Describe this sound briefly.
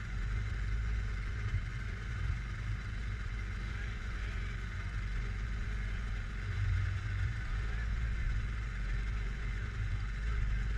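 Engine of a small dirt-track race car idling steadily while the car sits still, heard from a camera mounted on board.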